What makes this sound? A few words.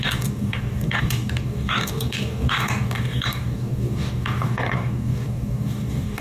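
mixing bowl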